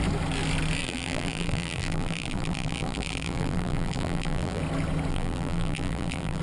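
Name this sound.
boat motor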